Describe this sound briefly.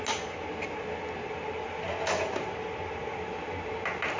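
Disc tray of an HDT Premier 98 Mini karaoke DVD player being worked by hand: button presses, the tray clacking open, a disc set on it and the tray drawn shut, heard as a string of sharp clicks and clacks over a steady faint hum.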